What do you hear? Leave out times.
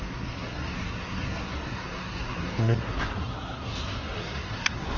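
Steady outdoor background noise with a low rumble, like distant traffic and wind, broken by a few sharp clicks and knocks.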